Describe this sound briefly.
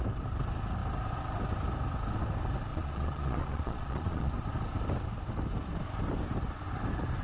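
Royal Enfield Himalayan's single-cylinder engine running steadily under way, heard through a chest-mounted action camera's built-in microphone.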